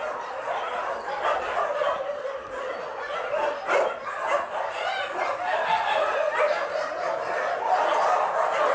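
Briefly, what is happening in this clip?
Many dogs barking, yipping and whining all at once in a very loud, unbroken din.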